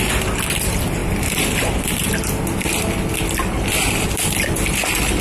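Light, irregular splashes and slurps of fish breaking a pond's surface, many short sloshes at uneven intervals over a low steady rumble.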